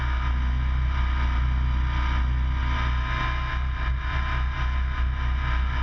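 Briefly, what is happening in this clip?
Radio-controlled helicopter's motor and rotors in flight, heard from its own onboard camera: a steady whine over a low drone.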